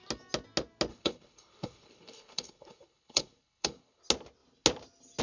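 A steel-headed hammer striking the wooden gunwale of a birch bark canoe. It starts with a quick run of about six sharp knocks, then settles into steadier blows about two a second.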